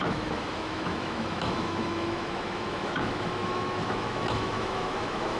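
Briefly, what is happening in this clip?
Running sound of a JR 205 series 600 subseries electric train heard on board: a steady rumble of the train in motion.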